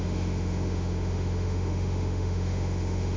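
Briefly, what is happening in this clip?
Swaraj tractor engine running steadily under load, driving a threshing machine that is being fed with green gram (moong) plants.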